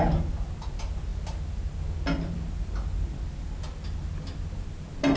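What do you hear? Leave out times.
Sabiem traction elevator riding up, heard from inside the car: a steady low hum from the drive machine.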